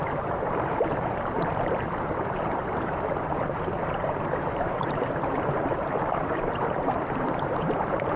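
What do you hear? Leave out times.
Steady babbling and gurgling of a flowing creek.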